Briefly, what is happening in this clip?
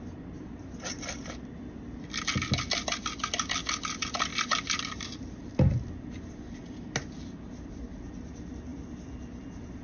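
Seasoning shaken out of containers over shredded cabbage in a stainless steel bowl.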